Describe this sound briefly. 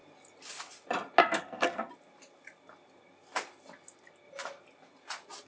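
Scattered light clicks and knocks.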